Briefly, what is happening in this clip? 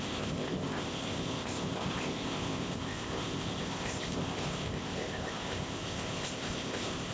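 Eastern Railway EMU commuter train running along the track, heard from its open doorway: a steady rumble and clatter of wheels on the rails.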